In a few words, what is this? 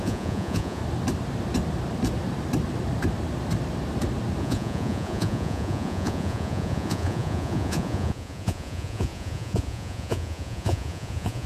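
wood chopping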